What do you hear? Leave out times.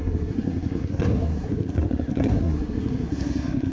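Royal Enfield Continental GT 650's parallel-twin engine through Emgo cafe mufflers, running steadily under way.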